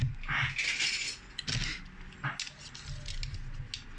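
Small die-cast metal toy cars clinking and rattling against one another as a hand rummages through a pile of them, with a few sharp clicks.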